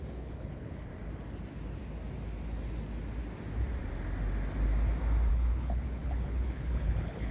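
Wind buffeting the microphone, heavier and gustier from about three and a half seconds in, over a steady rushing noise.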